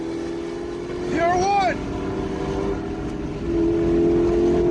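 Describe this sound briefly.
Car engines at full throttle, heard from inside a chasing car. The pitch climbs in long pulls and drops briefly at each gear change.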